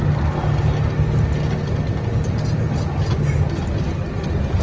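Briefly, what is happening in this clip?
Bus engine and road noise heard from inside the cabin of a moving bus: a steady low rumble, with a few short sharp knocks scattered through it.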